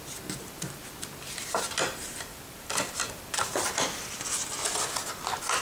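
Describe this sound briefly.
Stiff card and metallised paper being folded and creased by hand: irregular rustling and crinkling, broken by sharp crease snaps.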